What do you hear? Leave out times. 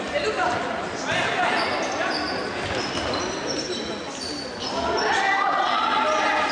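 Indoor football match in a reverberant sports hall: the ball thumping off feet and the floor, short high squeaks, and players and spectators shouting throughout.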